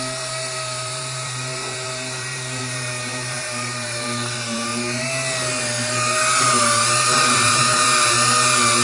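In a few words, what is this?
orbital sander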